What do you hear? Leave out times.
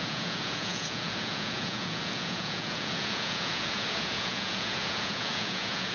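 Steady, loud factory-floor machinery noise: an even, unbroken rush with a low hum underneath and no distinct strikes or cycles.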